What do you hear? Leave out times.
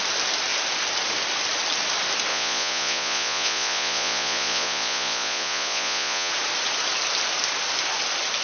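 Steady storm rain, a dense even hiss with scattered small drop ticks.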